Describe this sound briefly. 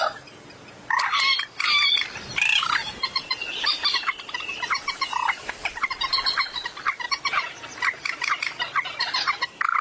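Common moorhens calling.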